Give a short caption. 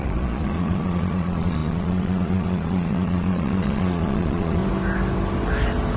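Steady low mechanical hum holding one constant tone over a low rumble.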